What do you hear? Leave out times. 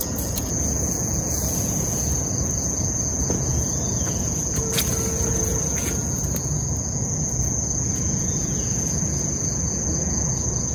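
Steady, high-pitched buzzing trill of insects, unbroken throughout, over a low outdoor rumble, with a few faint clicks.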